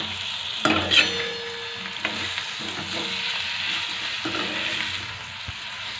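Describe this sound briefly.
Cabbage, potato and tomato sabzi sizzling steadily in a steel kadhai as a spatula stirs and scrapes through it.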